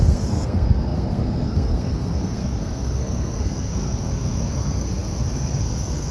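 Steady outdoor city ambience: a low, even rumble with a thin, steady high-pitched insect drone over it, like summer cicadas.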